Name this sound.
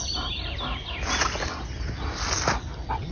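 forest ambience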